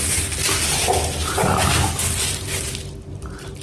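Plastic bubble wrap crinkling and rustling in the hands as it is pulled off a small toy figure, dying away about three seconds in.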